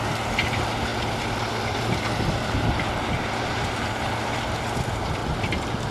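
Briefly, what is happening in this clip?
Case IH tractor engines working steadily under load as they pull reversible ploughs through heavy soil, a continuous drone, with wind buffeting the microphone.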